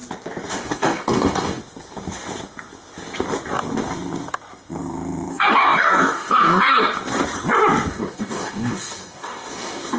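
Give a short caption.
Two dogs play-fighting over a rope toy.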